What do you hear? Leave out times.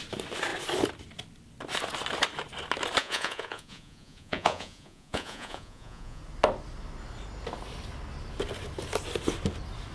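Workshop handling sounds: scattered knocks and clatter of tools and objects being moved.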